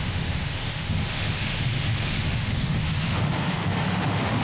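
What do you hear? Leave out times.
Steady rain falling, with a low rumble underneath, as an interlude between tracks.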